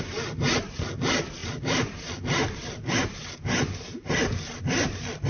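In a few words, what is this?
hand saw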